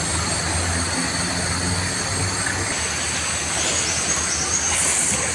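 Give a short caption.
Swollen, muddy river flowing steadily, with insects chirring high over the water sound.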